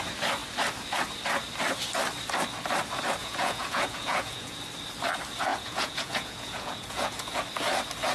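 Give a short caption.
Hands and a small rubber bath brush scrubbing a wet golden retriever's soapy coat.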